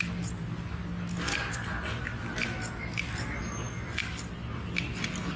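Harvest shears or scissors snipping vegetable stems: a string of sharp, irregular clicks, roughly one a second.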